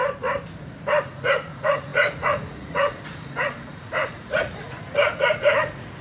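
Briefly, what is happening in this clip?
Several village dogs barking in short, sharp volleys, many barks in quick succession.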